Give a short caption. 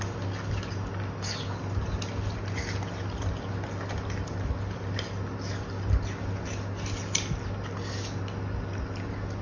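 Young monkeys eating apple pieces: scattered crisp bites and small clicks of chewing and handling.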